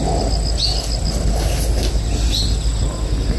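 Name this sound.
kitten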